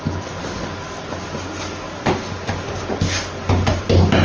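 Wooden rolling pin rolling out soft cookie dough on a silicone pastry mat: faint rubbing at first, then a few light knocks and rolls in the second half.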